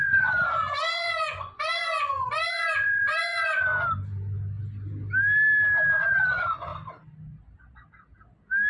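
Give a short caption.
Indian peafowl of the black-shouldered variety calling loudly.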